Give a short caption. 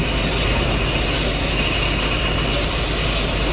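A diesel locomotive engine idling in a railway yard.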